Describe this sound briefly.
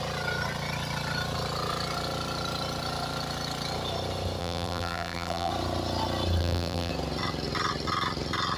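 Diesel power weeder engine running steadily while its rotary tines till the soil.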